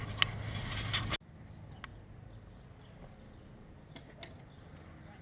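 Hands handling an action camera, with knocks and rubbing on the microphone over a steady hum, cutting off abruptly about a second in. Then faint, quiet riding noise with a few light ticks as a bicycle rolls along a brick sidewalk.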